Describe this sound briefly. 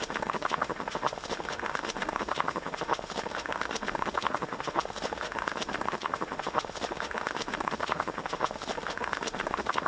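Water boiling, a steady, dense bubbling with many small pops.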